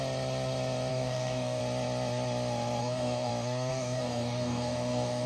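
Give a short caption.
Takyo TK3P push earth auger's 82cc petrol engine running at high revs as the spiral bit bores into the soil.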